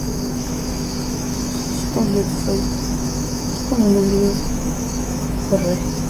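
Steady high-pitched, insect-like chirring with a steady low hum beneath it, and a few short, quiet bits of a voice about one and a half, three and a half and five and a half seconds in.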